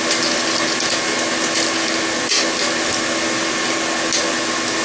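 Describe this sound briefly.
A homemade hook pick and tension wrench clicking against the five pin tumblers of an FTH Thirard Adria euro cylinder lock being picked. The clicks are sharp, scattered and irregular.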